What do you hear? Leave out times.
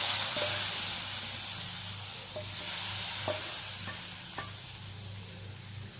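Hot baghar (tadka) of oil with fried onions, garlic and whole spices poured onto cooked chana dal.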